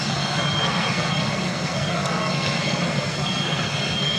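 Cessna Citation CJ4 business jet taxiing, its twin Williams FJ44 turbofans running steadily with a high, even whine over a low rumble.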